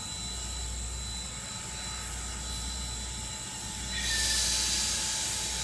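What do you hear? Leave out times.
Steam locomotive working slowly under heavy load.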